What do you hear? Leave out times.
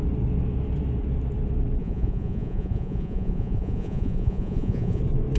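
Steady low rumble of a car driving.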